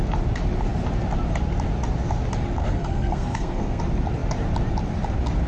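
A carriage horse's hooves clip-clopping on the paved road at a walk, about three steps a second, as a horse-drawn carriage passes, over a steady low background rumble.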